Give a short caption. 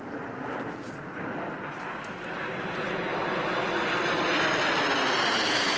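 Formation of six Aero L-39 Albatros jet trainers flying overhead, their turbofan engines making a steady jet roar.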